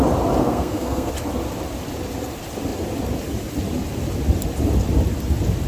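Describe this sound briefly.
Thunder.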